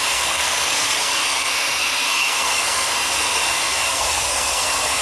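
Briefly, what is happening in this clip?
Handheld electric hair dryer blowing air onto charcoal to fan the coals alight.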